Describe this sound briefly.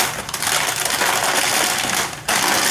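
White packing paper crinkling and rustling in uneven bursts as it is pulled open by hand to unwrap a bromeliad.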